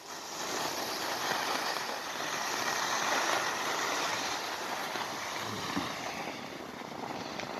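Skis sliding over packed, groomed snow with a steady hiss as the skier glides downhill.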